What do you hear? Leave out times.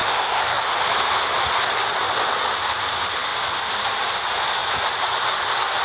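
Several Marx tinplate toy trains running together on three-rail tubular track: a steady rushing whir of metal wheels on the rails and small electric motors, with a constant high whine.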